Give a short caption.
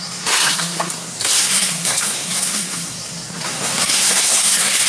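Long-handled egrek pole sickle knocking and scraping against oil palm fronds and fruit-bunch stalks in the crown.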